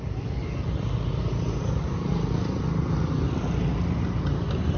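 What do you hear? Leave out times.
Street traffic.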